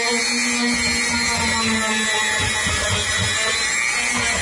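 Dremel rotary tool with a polishing nub running steadily as it buffs a chromatic harmonica's metal slide with aluminum polish, smoothing the slide's surface. About two seconds in the steady hum drops away, leaving an uneven low rumble.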